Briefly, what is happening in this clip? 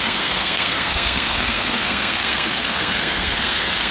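Small spring-fed waterfall trickling down a rock face into a shallow pool and stream.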